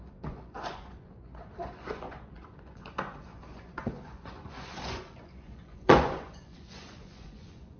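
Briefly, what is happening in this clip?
Ceramic plates clinking and being set down on a marble tabletop while being unpacked, with rustling of bubble wrap and cardboard boxes.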